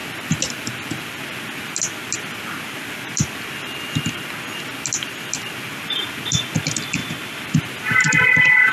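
Scattered computer mouse clicks and keyboard key presses, with a brief pitched hum about seven and a half seconds in.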